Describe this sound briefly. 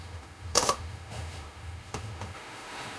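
Kitchen knife chopping chilies and garlic on a plastic cutting board.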